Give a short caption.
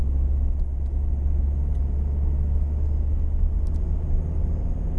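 A car driving: a steady low engine and road rumble.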